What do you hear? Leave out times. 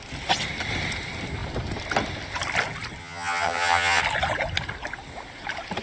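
A fishing reel being cranked fast, its drag and gears ratcheting, while a bass is fought on the line.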